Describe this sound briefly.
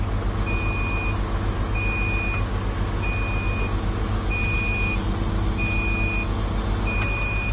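Truck-mounted crane at work.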